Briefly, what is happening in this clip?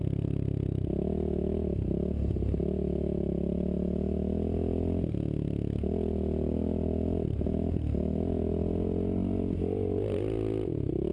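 Off-road motorcycle engine ridden hard through sand.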